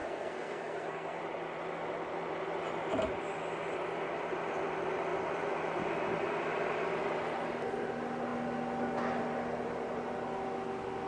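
Steel spindle liner tube being handled and slid into a CNC lathe spindle: a few metal knocks and clinks, the loudest near the start and about two and a half seconds in, over a steady mechanical hum, with further steady tones joining about seven and a half seconds in.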